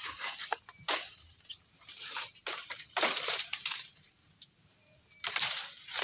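Dry plant stems snapping and leaves rustling as they are broken off by hand, with several sharp cracks a second or so apart. A steady high-pitched insect drone runs underneath.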